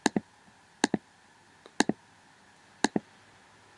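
Computer mouse clicking: quiet double-clicks, each a quick press and release, four times about a second apart, while stepping through presentation slides.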